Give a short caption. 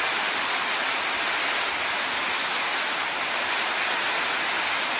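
Steady rain falling, an even hiss with no separate drops or thunder standing out.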